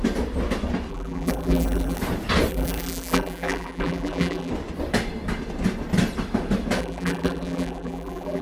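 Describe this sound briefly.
Freight train cars rolling past on steel rails: a continuous low rumble with rapid clicking of wheels over the rail joints, and a couple of brief, faint high wheel squeals.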